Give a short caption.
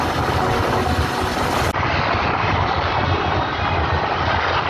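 A motorcycle cruising steadily along a paved road: engine running at road speed, with wind buffeting the microphone.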